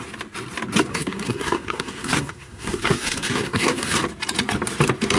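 Cardboard and plastic packaging rustling, scraping and knocking in a dense, irregular run as a plastic toy motorcycle is pulled by hand out of its box.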